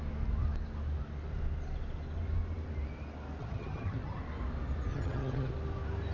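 Outdoor background: a steady low rumble with faint distant voices.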